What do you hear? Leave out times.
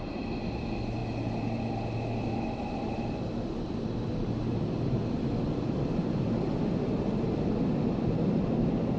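Electric commuter train pulling out of an underground station. Its inverter and traction-motor whine rises in pitch as it gathers speed, and the rumble of wheels on rail builds as the cars pass.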